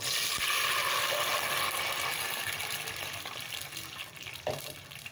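Water poured into a pot of hot ghee with green cardamom pods, hissing and sizzling at once, then slowly dying down over several seconds as the ghee cools under the water.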